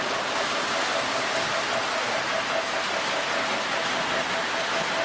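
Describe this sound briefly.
Model electric trains running on a large train-garden layout.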